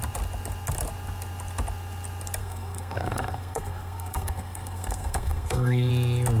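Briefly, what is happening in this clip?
Typing on a computer keyboard: irregular key clicks as a short terminal command is typed, over a steady low hum.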